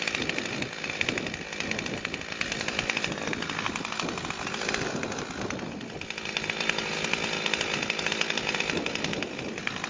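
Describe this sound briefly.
Chainsaw revving up and cutting brush and saplings at ground level.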